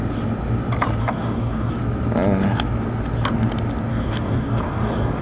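A few faint, sharp clicks as a Master Lock lockout-series padlock and its brass key are handled, over a steady low hum.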